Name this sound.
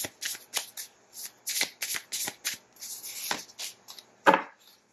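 playing cards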